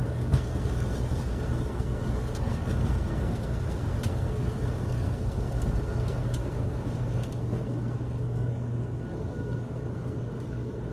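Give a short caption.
The ATR 72-600's Pratt & Whitney PW127M turboprop engines and propellers at takeoff power, heard from inside the cabin during the takeoff roll.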